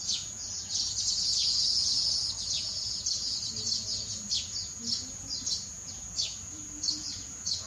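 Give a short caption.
Outdoor chorus of small wild creatures.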